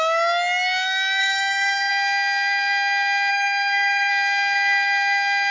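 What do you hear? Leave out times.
Civil defense warning siren.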